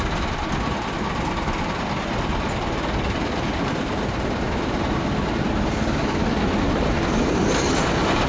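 A 12-inch gauge miniature railway train, a small diesel locomotive hauling carriages, running along the track towards the listener and growing steadily louder. A brief high squeal comes about three quarters of the way through.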